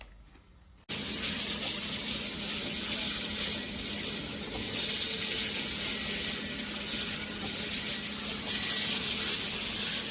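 Candy depositing machine running, a loud steady hiss with a faint low hum underneath, starting abruptly about half a second in.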